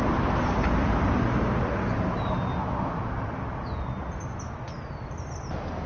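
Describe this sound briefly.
Outdoor background noise that slowly fades.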